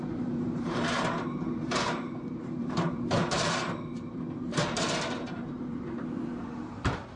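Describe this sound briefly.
Electric pellet smoker switched on.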